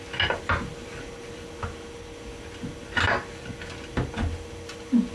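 Handling clicks and knocks of wooden spinning-wheel parts as the flyer and bobbin are lifted off a Saxony wheel: a few light clicks near the start and one sharper knock about three seconds in.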